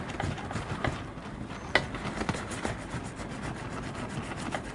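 Kitchen paper towel rubbing against a small copper-plated PLA figure held in the fingers, buffing the fresh copper. It goes as a steady rustle dotted with small crackles, with one sharper click about one and a half seconds in.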